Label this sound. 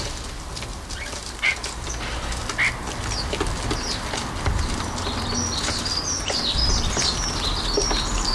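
starling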